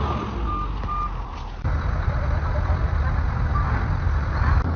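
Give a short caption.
Shantui crawler bulldozer's diesel engine running under load as it pushes dirt, a steady low drone.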